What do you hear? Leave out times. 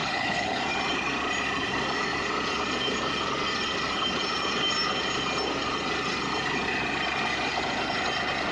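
Truck-mounted borewell drilling rig running steadily: a loud, unbroken engine and air-compressor noise with a steady high whine, as air-blown water and rock slurry gush up out of the bore.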